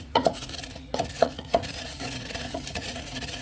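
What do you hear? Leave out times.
Wooden pestle pounding and grinding crispy fried bacon in a wooden mortar (pilón).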